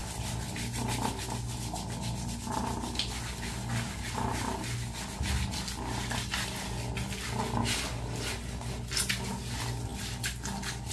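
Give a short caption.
Hands rubbing and massaging medicated shampoo into a wet kitten's coat: faint, irregular rubbing strokes over a steady low hum.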